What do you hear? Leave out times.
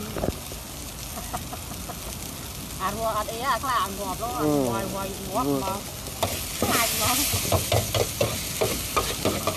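Food frying on a large flat metal griddle.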